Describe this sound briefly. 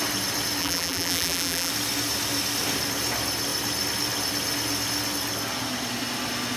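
Toilet paper rewinding machine and automatic bandsaw log cutter running.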